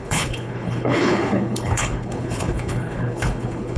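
Cabbage being sliced on a stainless-steel mandoline slicer set to its thinnest cut: the head is pushed back and forth across the metal blade in a series of separate scraping strokes.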